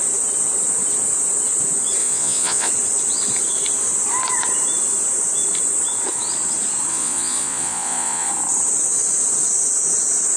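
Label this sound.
insects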